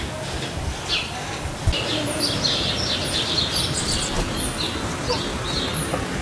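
Small birds chirping in many short, quick, falling calls over a steady low background rumble, with one soft thump about one and a half seconds in.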